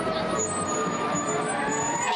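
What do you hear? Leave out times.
Fire engine siren sliding slowly down in pitch.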